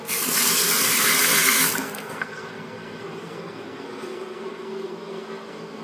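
Bathroom sink faucet running into the basin for about a second and a half, then shutting off about one and a half seconds in. A steady low hum of room noise follows.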